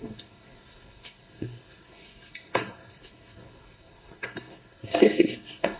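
Close-up mouth sounds of a person chewing food: sparse wet clicks and smacks. About four and a half seconds in comes a louder, short vocal sound.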